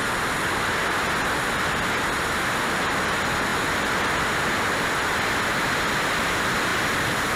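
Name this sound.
ducted fan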